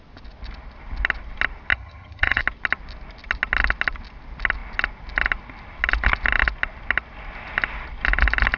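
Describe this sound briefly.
Cyclocross bike rolling down a rough gravel trail, the bike and its handlebar-mounted camera rattling and clattering over the bumps.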